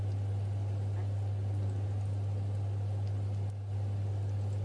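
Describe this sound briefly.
Battered sweet potato slices bubbling and crackling in hot oil in an electric deep fryer, over a steady low electrical hum.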